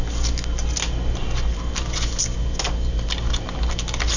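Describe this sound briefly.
Plastic cash-envelope sleeves and paper bills being handled.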